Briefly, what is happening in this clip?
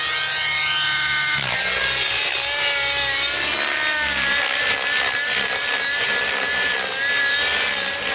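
Velocity 50 nitro model helicopter being flown hard, its two-stroke glow engine and rotor screaming without a break, the pitch swinging up and down again and again.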